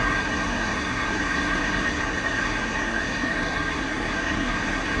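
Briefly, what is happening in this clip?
ATV engine running steadily at an even trail speed, heard from the machine itself.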